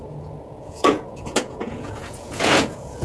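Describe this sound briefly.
Toiletry bottles, jars and the cabinet being handled at a bathroom mirror cabinet: four sharp clicks and knocks as things are picked up and set down, with two short rustles in between.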